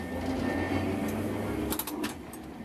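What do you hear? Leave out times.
Hiroshima Electric Railway 650-series streetcar running, heard from inside the car: a steady mechanical rumble of motors, gears and rattling body with a faint steady whine.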